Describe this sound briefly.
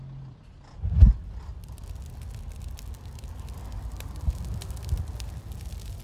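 City transit bus running, with a steady low engine rumble and faint scattered clicks.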